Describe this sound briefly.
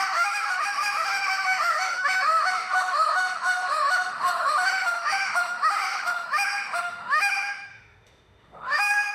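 Goose call blown by hand: a few single honks.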